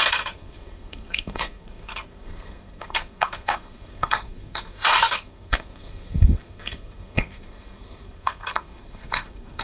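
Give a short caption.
Small screwdriver working the screws of a circuit board in a plastic kitchen-scale housing: scattered metallic clicks and clinks.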